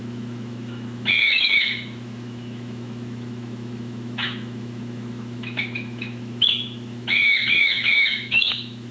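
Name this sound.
parrot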